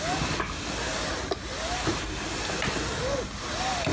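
A steam iron sliding back and forth over dark trouser fabric on an ironing board: a soft, steady rubbing hiss, with a few faint rising-and-falling squeaks and light clicks.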